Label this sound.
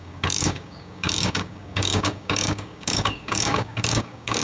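ratchet wrench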